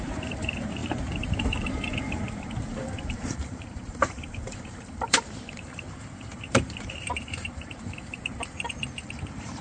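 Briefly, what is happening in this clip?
A bird chirping in fast, high trills that come and go, over quiet outdoor background.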